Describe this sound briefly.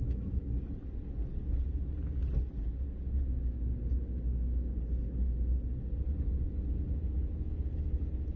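Car engine and road rumble heard inside the cabin as the car drives slowly over a rough, narrow road.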